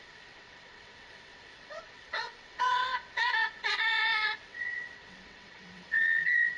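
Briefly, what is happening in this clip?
Blue-fronted Amazon parrot vocalizing: a few short calls.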